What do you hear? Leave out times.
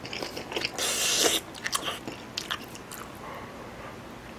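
A person eating spicy squid stew with tofu and rice, close to the microphone.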